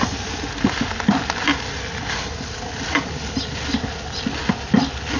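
Chicken, vegetables and noodles being stirred and tossed in a wok: irregular clicks and scrapes of the utensil against the wok over a faint sizzle.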